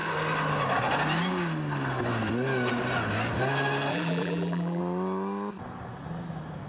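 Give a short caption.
Small rally cars driven hard on tarmac, engines revving up and dropping through gear changes as they brake and accelerate through corners.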